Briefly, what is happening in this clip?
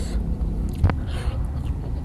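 Close-miked eating: biting and chewing fried tofu, tempeh and vegetables with sambal, many small wet clicks over a steady low hum.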